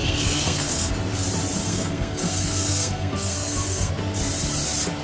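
Servo motors of a desktop six-axis robotic arm whirring as the arm moves, a hissing noise broken by short gaps about once a second, over a steady low hum.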